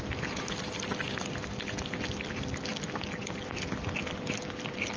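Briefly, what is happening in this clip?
Kittens chewing and smacking on chunks of food: a scatter of small, irregular wet clicks.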